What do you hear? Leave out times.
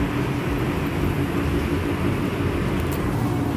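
Steady din of a station concourse and tram stop: a continuous hum under an even wash of noise, with a streetcar standing at the platform.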